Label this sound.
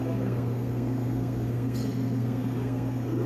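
machinery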